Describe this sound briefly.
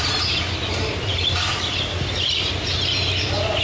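A cage full of zebra finches chirping constantly in short high calls, with wings fluttering as birds fly about the cage, over a steady low hum.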